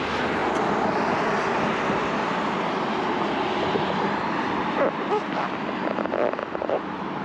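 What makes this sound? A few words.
vehicle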